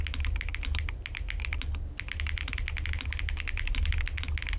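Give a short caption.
Typing test on a custom Akko ACR75 v2 mechanical keyboard with an acrylic case, lubed Tecsee Blue Balloon linear switches and cherry-profile dye-sub PBT keycaps: fast runs of keystrokes with a clean, clacky sound.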